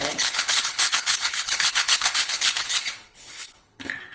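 Rapid, rhythmic rasping or scraping strokes from kitchen work, about ten a second, lasting about three seconds and then stopping. A faint steady high tone returns near the end.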